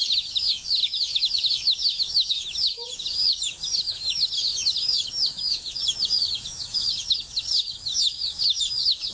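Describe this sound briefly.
A box of newly arrived baby chicks peeping without a break, many high, downward-sliding peeps overlapping.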